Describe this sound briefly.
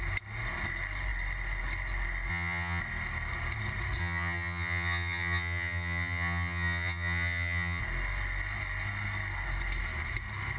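Polaris RZR Turbo side-by-side running loud and steady while under way.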